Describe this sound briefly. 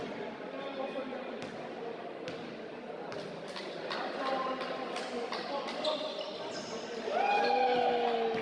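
Basketball game in a large gym: a basketball bouncing on the court amid sharp knocks, with shouts from players and onlookers echoing through the hall.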